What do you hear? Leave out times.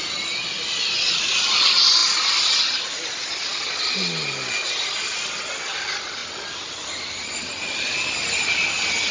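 Radio-controlled model race cars lapping a track. Their motors make a high-pitched whine that swells and fades as each car passes, several times over, with the pitch sliding as they go by.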